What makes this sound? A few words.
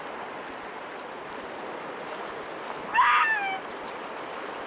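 arctic fox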